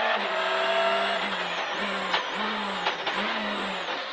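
Peugeot 206 WRC rally car's turbocharged four-cylinder engine heard from inside the cockpit, slowing for a right hairpin. The engine note drops about half a second in, then rises and falls in three short blips in the second half, with a few sharp clicks among them.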